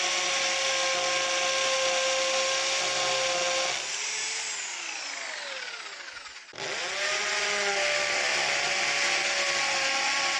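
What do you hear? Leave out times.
Parkside PSBM 750 B3 750-watt hammer drill with an 8 mm masonry bit, running under load as it drills into a very hard old concrete block.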